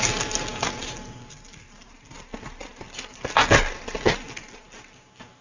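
Foil trading-card pack wrapper being torn open by hand: faint crinkling, then a few short sharp crackles of the foil between about three and a half and four and a half seconds in.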